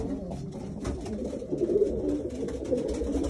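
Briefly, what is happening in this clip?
Racing pigeons cooing: a low, continuous rolling coo, with a few short clicks here and there.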